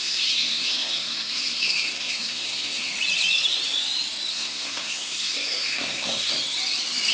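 Several radio-controlled semi trucks racing, their motors whining high, the pitch of each gliding up and down as they speed up and slow down.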